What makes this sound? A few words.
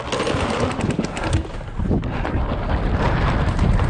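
paintball marker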